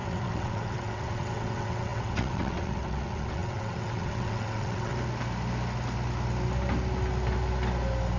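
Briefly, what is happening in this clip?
Kobelco excavator's diesel engine running steadily while digging, with a few sharp knocks scattered through.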